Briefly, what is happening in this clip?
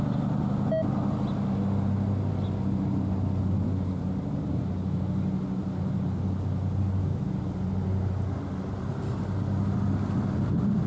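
Loaded coke hopper cars of a freight train rolling away over the rails.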